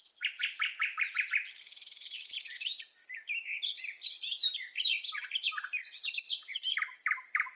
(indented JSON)
{
  "title": "Lithuania, at Gimziskiai mound",
  "date": "2011-05-30 16:00:00",
  "description": "Bush full of singing",
  "latitude": "55.44",
  "longitude": "25.63",
  "altitude": "147",
  "timezone": "Europe/Vilnius"
}